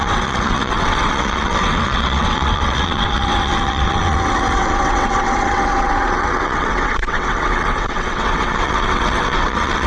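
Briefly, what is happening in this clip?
Racing kart engine heard from onboard under racing load. Its revs climb along the straights and drop into the corners.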